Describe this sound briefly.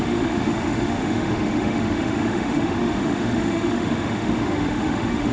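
Class 380 electric multiple unit.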